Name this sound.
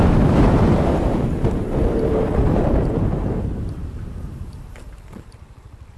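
wind noise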